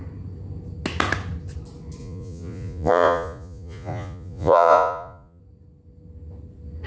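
Small Dandie Dinmont terrier barking: two loud barks about a second and a half apart, after a short, sharp sound about a second in.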